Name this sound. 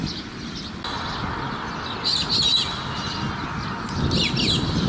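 bird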